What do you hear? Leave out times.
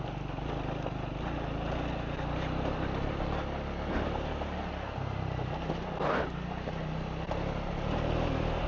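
Motorcycle engine running steadily under way on a rough, stony gravel track, with the rattle of the tyres and bike over loose rock.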